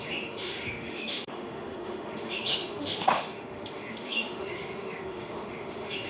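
Small birds chirping in the background: short, high chirps come every second or so at irregular intervals over a steady low hum.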